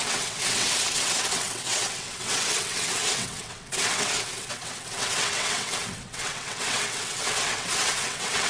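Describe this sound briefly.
Plastic shopping bag crinkling and rustling in irregular handfuls.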